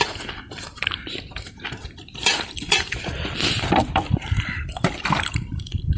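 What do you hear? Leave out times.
Wet squelching of tomato, green chilli and onion being crushed by hand into a raw tomato chutney in a small steel bowl, with scattered sharp clicks through it.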